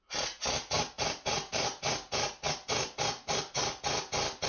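Impact wrench driving the bolts of a new fan hub, hammering in even pulses about four a second.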